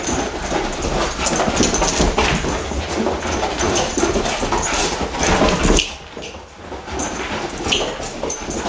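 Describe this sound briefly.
Dog playing on a rug: scuffling and scrabbling with dog whimpers and noises. It is busy and continuous.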